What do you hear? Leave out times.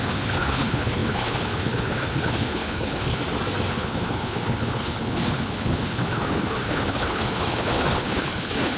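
Compressed-air paint spray gun hissing steadily as it sprays paint onto a scooter body.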